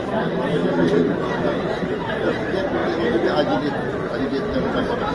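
Indistinct chatter of several people talking close to the microphone, with no single clear voice.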